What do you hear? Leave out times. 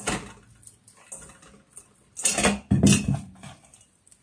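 Food-prep handling sounds: intermittent rustling and light clicks.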